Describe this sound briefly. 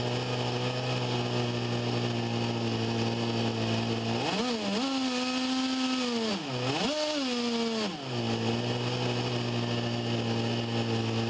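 Webra 61 two-stroke glow engine driving a RamTec ducted fan with a cut-down RK40 rotor, running steadily at a high pitch on a test stand.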